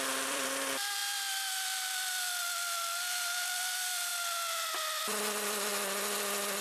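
ES Industrial LH216K cordless hammer drill in hammer mode, boring a 6 mm masonry bit into a dense cement wall: a steady motor whine over a noisy grinding haze. About a second in the whine jumps higher for a stretch shown at triple speed and sinks slowly under load, then drops back to its normal pitch after about five seconds.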